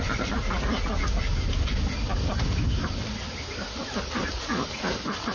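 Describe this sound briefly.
Domestic ducks quacking. Scattered calls come first.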